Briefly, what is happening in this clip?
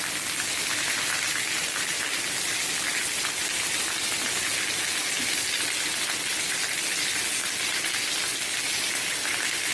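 Heavy rain falling steadily: a dense, even hiss with scattered sharper drop hits.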